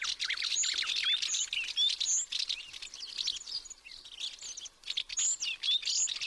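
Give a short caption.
A group of small songbirds chirping and twittering together: many short high calls and quick rising and falling whistles overlapping without a break.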